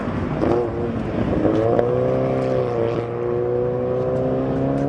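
1969 Lotus Europa's four-cylinder engine pulling hard under acceleration, its pitch rising, dipping briefly about three seconds in, then climbing steadily again.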